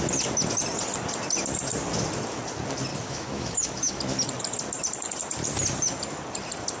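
Booted racket-tail and other hummingbirds giving high, thin chips and twitters, some dropping in pitch, in quick runs: the calls of hummingbirds defending a food source.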